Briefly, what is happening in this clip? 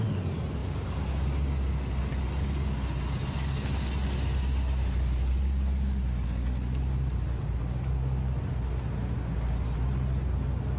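A car engine running.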